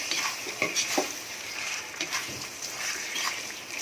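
Metal spatula scraping and knocking against a kadai while stirring paneer, onion and capsicum through a thick masala: a string of irregular short scrapes and clicks.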